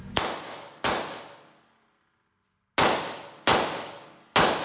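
Six suppressed 5.56mm rifle shots from a Sig MCX Virtus short-barrelled rifle fitted with a SureFire SOCOM II Mini suppressor, fired in three quick pairs. Each shot is a sharp crack with a metallic ring that decays in the steel-walled range.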